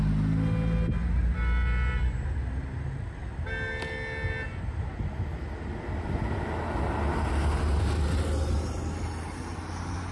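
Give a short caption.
Street traffic at an intersection.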